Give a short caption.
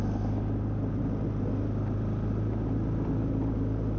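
Motor vehicle engine running in steady city traffic.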